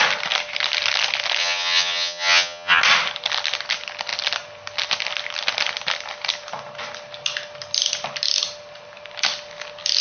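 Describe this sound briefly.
Plastic antenna bags crinkling and rustling while router antennas are unwrapped and handled, with rapid, irregular ratchet-like clicking, typical of the antennas' jointed hinges being flexed through their detents.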